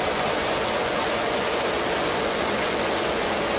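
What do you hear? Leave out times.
Audi RS6 with its biturbo V8 running on a chassis dyno, wheels spinning the rollers at a steady speed: a loud, even rush of tyre, roller and engine noise with no rev rise.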